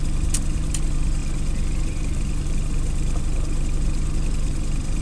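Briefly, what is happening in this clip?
Steady low hum of a boat's motor.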